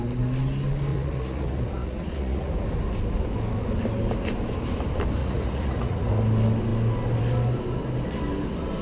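Street traffic: a motor vehicle engine running with a low, steady hum over general road noise, swelling a little past the middle.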